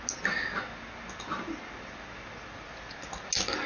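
A few sharp computer mouse clicks spaced out over near quiet, the loudest about three and a half seconds in.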